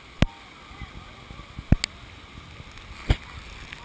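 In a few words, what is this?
stream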